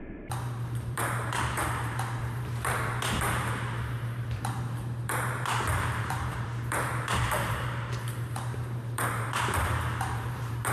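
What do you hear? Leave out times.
Table tennis forehand smash drill.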